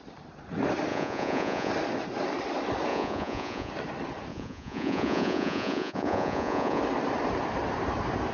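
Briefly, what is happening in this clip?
Wind rushing over the microphone and skis hissing and scraping on the piste during a fast downhill run, with a few short lulls in the noise.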